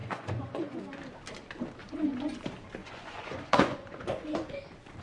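Low chatter of children's voices in a classroom, with scattered knocks and clicks from desks and chairs as the pupils move about. One sharp knock about three and a half seconds in is the loudest sound.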